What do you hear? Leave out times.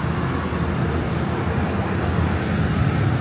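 Steady city traffic noise from cars and motor scooters passing on a multi-lane road.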